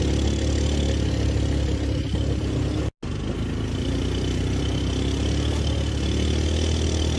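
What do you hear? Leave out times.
Quad bike (ATV) engines running on the move, their pitch wavering up and down with the throttle.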